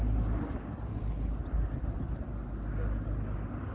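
Outdoor street background noise: a steady low rumble with a faint hiss over it.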